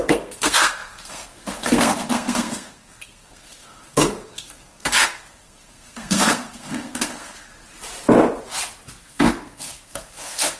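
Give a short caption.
Steel trowel scooping and dropping thinset mortar, with irregular sharp metal clinks and scrapes.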